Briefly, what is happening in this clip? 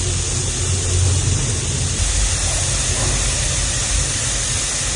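Aluminium stovetop pressure cooker hissing steam at its weight valve as the pressure builds.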